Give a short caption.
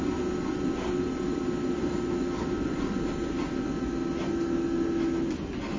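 Inside an FS ALe642 electric railcar running along the line: steady rumble of the running train with wheel clicks over the rail joints.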